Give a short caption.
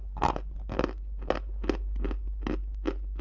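Close-miked crunching and chewing of a lump of white chalk: many sharp, crisp crunches coming irregularly as it is bitten and chewed.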